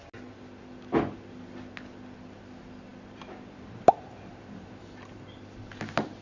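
Three short knocks as hard, cured bars of homemade olive-oil soap are handled over a wooden table; the one about three and a half seconds in is the sharpest and loudest. A steady low hum runs underneath.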